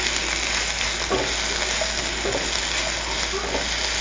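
Zucchini and mushrooms frying with a steady sizzle in a Uniflame non-stick frypan, with a few faint knocks against the pan.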